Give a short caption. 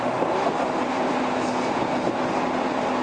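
Keihan 3000 series electric train running steadily, heard from inside the car: an even rumble of wheels on rail with a steady hum and a few faint clicks.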